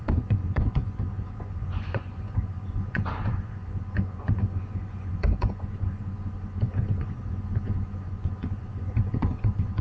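Computer keyboard keys being typed slowly, irregular single clicks a fraction of a second to a second apart, over a steady low hum.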